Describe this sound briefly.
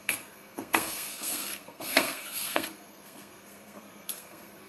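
A metal spoon clinking and scraping against a stainless steel pot and a glass bowl as ground spice paste is scraped in and stirred into the rasam liquid.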